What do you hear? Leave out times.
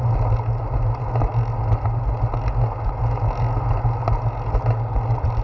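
Steady wind rumble and road vibration of a bicycle riding on a concrete path, picked up by a handlebar-mounted GoPro Hero 4 in its housing: a loud, muffled, continuous low rush with tyre hum.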